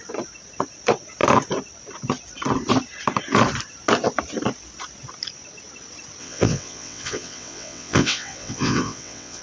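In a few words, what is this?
handling noise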